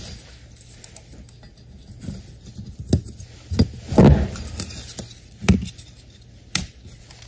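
Scattered clicks and knocks of a small plastic cooling fan and a metal fan platform being handled and fitted together on a carpeted bench, the loudest knock about four seconds in.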